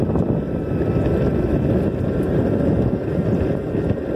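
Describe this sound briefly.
Wind buffeting a phone microphone while riding an electric longboard, over a steady low rumble of the wheels rolling on asphalt.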